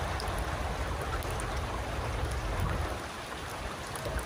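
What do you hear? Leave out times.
Steady rain falling, an even hiss of drops with faint scattered ticks.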